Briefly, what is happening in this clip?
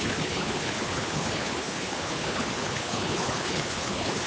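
Mountain valley stream rushing over rocks and small cascades, a steady rush of water.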